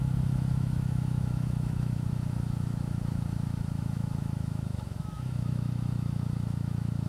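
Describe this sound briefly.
Suzuki Gixxer 150's single-cylinder engine running steadily under way, heard from on the bike.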